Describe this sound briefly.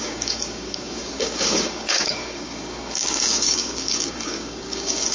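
A few sharp knocks or clinks of small hard objects.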